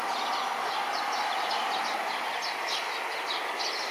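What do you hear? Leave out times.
Distant jet roar from an Embraer regional jet's turbofans climbing out after takeoff, steady and easing off slightly as the aircraft pulls away. Short, high chirps repeat rapidly over it throughout.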